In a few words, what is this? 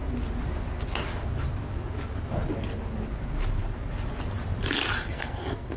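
eating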